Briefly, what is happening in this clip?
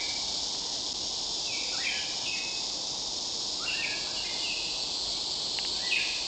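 Outdoor forest ambience.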